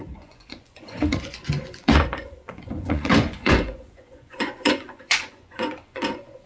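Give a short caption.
Bench press working a core-sizing swage die.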